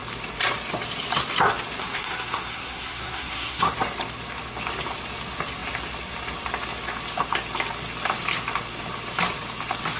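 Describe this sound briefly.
Chef's knife chopping onion and garlic on a wooden cutting board.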